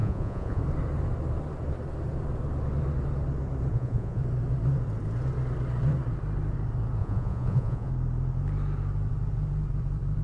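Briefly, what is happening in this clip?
Honda CB1000R's inline-four engine running steadily under way, heard from the rider's position with wind and road noise.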